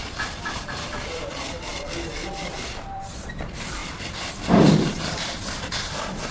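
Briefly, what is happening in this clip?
Repeated scraping of a flat strip drawn along the fresh cement mortar joints of a brick wall, smoothing and finishing the joints.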